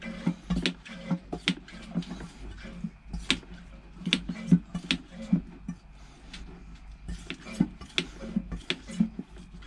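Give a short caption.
Hand-operated oil extraction pump being worked to suck the old oil out of a Bukh DV10 marine diesel's sump: a run of irregular clicks and knocks from the pump strokes.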